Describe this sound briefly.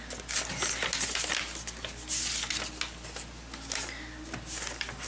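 Paper and envelope rustling and crinkling, with quick light clicks and taps, as a sticker-sealed envelope is peeled open by hand.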